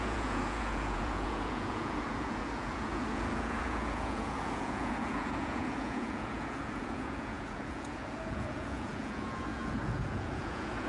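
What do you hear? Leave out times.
Road traffic: cars driving past on a main road in a steady stream.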